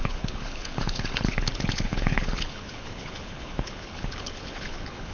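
A hooked trout thrashing and splashing at the surface of shallow creek water as it is drawn to the bank: a rapid run of splashes that dies down a little under halfway through, leaving the steady rush of the stream.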